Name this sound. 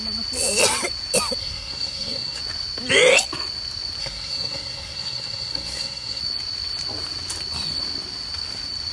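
cough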